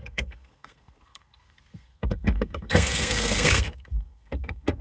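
Light clicks of parts and screws being handled, then a cordless power driver running in two bursts, driving the two 7 mm screws that hold a dashboard bracket.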